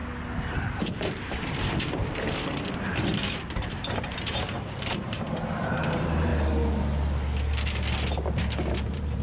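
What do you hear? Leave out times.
Tow chain and hook rattling and clinking in many short clicks as they are hooked to a wrecked pickup's front suspension, over a truck engine idling with a steady low hum.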